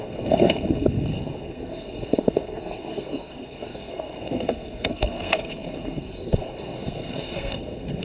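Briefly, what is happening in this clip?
Dirt bike tyres crunching and squelching over a muddy, rutted trail with no engine running, broken by a few sharp knocks and clicks from the bike.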